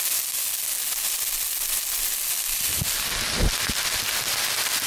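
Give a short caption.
Breakfast sausage sizzling in a very hot skillet.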